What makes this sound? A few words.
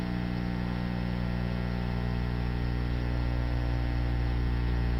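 mains hum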